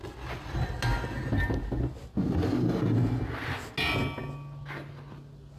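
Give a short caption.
Heavy steel grapple parts and hand tools clanking and knocking against each other and the wooden workbench as the grapple is taken apart. Several sharp metallic clinks ring briefly.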